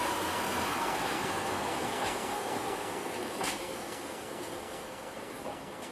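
A Northern Rail Pacer diesel multiple unit rolling away over the rails, a steady rumble with a thin whine that dips slightly in pitch, fading as it goes. Two sharp clicks from the wheels on the track come about two and a half and three and a half seconds in.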